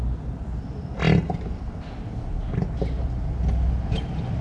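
Engine oil being poured into a motorcycle engine's filler, a low irregular gurgling, with one short louder sound about a second in.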